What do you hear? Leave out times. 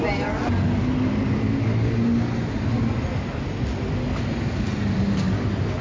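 Street traffic: vehicle engines running and passing on a busy town street.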